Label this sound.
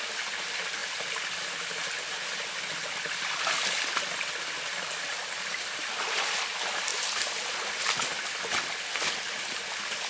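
stream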